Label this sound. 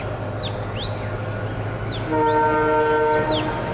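vehicle horn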